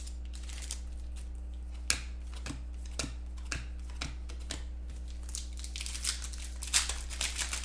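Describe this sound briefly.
Foil trading-card pack wrappers crinkling and tearing as football card packs are ripped open by hand, in repeated bursts over a steady low electrical hum.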